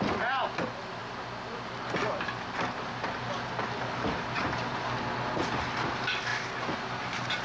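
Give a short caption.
Fire-scene ambience: a steady engine hum runs under indistinct voices, with scattered knocks and clatter throughout.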